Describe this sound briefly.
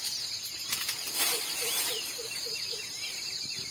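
Steady high insect drone.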